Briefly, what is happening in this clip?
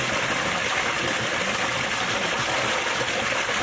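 Steady rushing of running water, an even hiss with no change in level. No bell strikes are heard.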